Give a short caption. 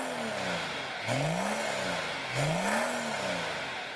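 Straight-piped BMW E34 525tds 2.5-litre turbodiesel straight-six, stationary, revved in quick blips.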